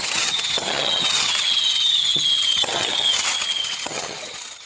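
Fireworks: irregular sharp bangs over steady crackling, with several high whistles gliding slowly down in pitch. It fades out near the end.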